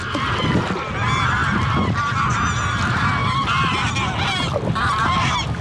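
A flock of geese honking, many calls overlapping, growing louder about a second in.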